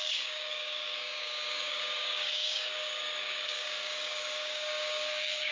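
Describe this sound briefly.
Dyson DC14 upright vacuum cleaner with a newly fitted motor switched on: the motor spins up quickly to a steady high whine over rushing airflow and runs steadily.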